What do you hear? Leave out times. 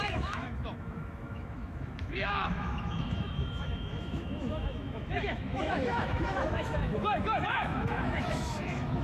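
Footballers shouting and calling to each other across the pitch during play, with a few sharp thuds of the ball being kicked.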